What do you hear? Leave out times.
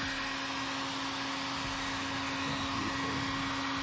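Handheld hair dryer running steadily: a constant motor hum under a rush of blown air, heating a freshly applied motorcycle decal to press out air bubbles.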